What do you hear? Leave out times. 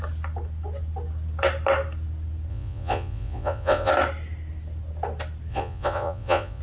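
Irregular small clicks and knocks of a hand wrench turning and seating the screws of a Onewheel Pint's controller cover, snugging them down by hand, over a steady low hum.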